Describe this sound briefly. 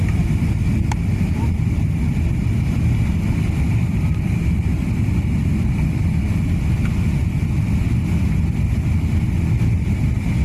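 Steady low rumble of a jet airliner heard from inside the passenger cabin on approach with the wing flaps extended, with a faint steady high whine over it.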